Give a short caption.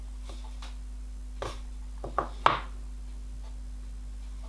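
A few light clicks and knocks of small metal parts being handled on a work mat: split big-end bearing blocks being slid off model-locomotive connecting rods.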